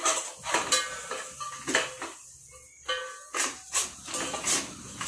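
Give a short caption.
A metal spoon clatters and scrapes against an aluminium cooking pot as pieces of meat are stirred in it, with a steady hiss of frying.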